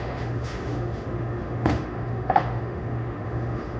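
Two short, light knocks a little over half a second apart, over a steady low hum.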